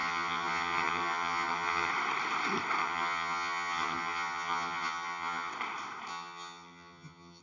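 Audience applauding, steady at first and then dying away over the last few seconds.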